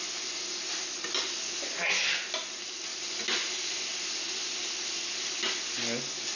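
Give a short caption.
Chicken intestines and shallots sizzling as they stir-fry in a metal pan, with a metal spatula scraping and clinking against the pan at irregular intervals.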